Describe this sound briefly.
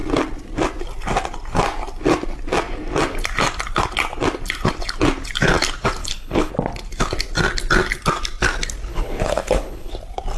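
Close-miked biting and chewing of soft frozen green barley ice balls: a dense run of crackling, crunching bites and chews.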